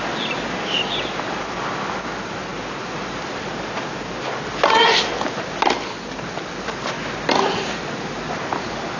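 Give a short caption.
Tennis rally on a hard court.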